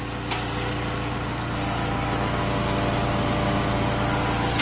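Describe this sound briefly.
TK100WC chipper/shredder running steadily, with irregular cracks and knocks as material is broken up inside it, coming in thicker spells now and then.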